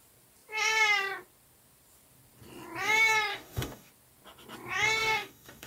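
Three meows, each arching up then down in pitch and lasting about a second, spaced about two seconds apart, with a sharp click about three and a half seconds in.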